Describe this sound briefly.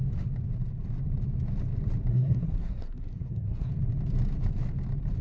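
A moving car's steady low road and engine rumble, heard from inside the cabin while driving.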